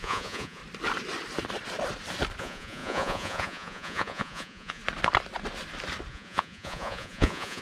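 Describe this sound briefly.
Canvas bucket bag rustling and crinkling as hands open it and reach inside, with several short, sharp taps and knocks of gear inside it.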